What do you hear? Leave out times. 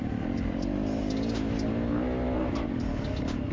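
Yamaha YZ450F single-cylinder four-stroke dirt bike engine running under load on a trail, its pitch rising and falling again and again as the throttle is worked, with scattered sharp ticks over it.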